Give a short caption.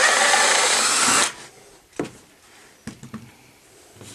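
Cordless drill running in short bursts, drilling and driving into pine 1x8 boards to fit the brackets of a wooden frame, amid knocks of the boards and tools being handled.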